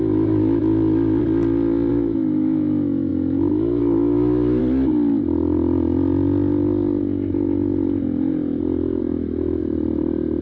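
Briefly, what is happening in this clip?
Honda NXR 150 Bros's single-cylinder four-stroke engine running under way.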